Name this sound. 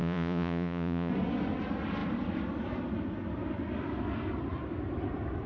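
jet aircraft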